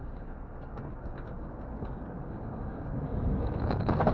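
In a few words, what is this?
road traffic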